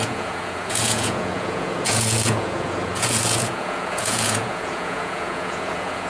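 Stick (arc) welding: the electrode arc crackles in five short bursts of about half a second each, with a low hum under each burst, as a flat steel strip is tack-welded to the rim of an oil-drum steel wheelbarrow tray. The bursts stop about three-quarters of the way in.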